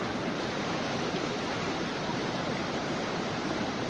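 Steady rush of a fast, shallow mountain stream running over stones, with a herd of cattle wading through it.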